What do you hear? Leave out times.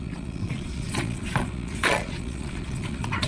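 A utensil clicking and knocking against a mixing bowl as cooked spaghetti is tossed with butter cubes: a handful of short, sharp knocks.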